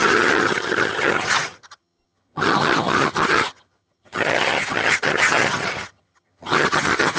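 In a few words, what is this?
zombie growl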